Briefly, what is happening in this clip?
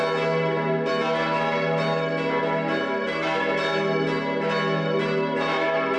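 Church bells of the Peter und Paulskirche in Mössingen ringing together, with a dense run of overlapping strokes and long ringing tones.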